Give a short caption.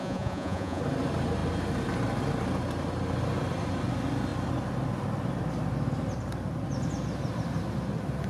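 Steady low rumble of motor vehicle traffic.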